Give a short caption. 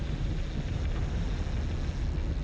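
Outboard-powered boat running at speed: a steady loud rush of engine, water and wind.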